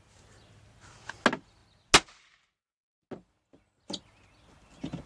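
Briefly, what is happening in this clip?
Flat pry bar working old wooden corner trim loose: a long run of sharp, irregular knocks and taps.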